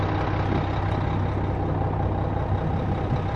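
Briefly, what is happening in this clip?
Diesel dump truck engine running steadily.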